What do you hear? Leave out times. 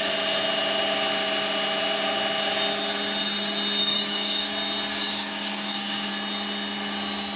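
A 220 V universal motor running off a 110 V DC generator.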